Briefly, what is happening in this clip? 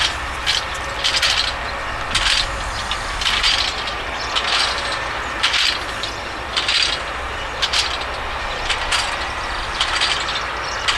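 Claas Axion 960 tractor's diesel running steadily under load as it pulls a Rabe Kormoran eight-furrow plough with a packer.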